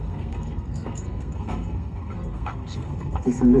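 A short film's soundtrack played over open-air cinema speakers: a faint steady hum with scattered small clicks, then a French voice starting to speak near the end.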